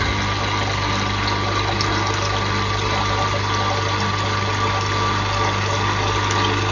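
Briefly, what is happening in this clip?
Slate-style waterfall water feature: a thin stream of water trickling steadily from the upper ledge into a shallow pool, with a steady low hum underneath.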